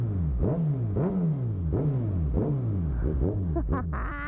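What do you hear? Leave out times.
Kawasaki ZX-6R's inline-four engine through an Austin Racing GP1R exhaust, revving up and dropping back repeatedly through gear changes while riding.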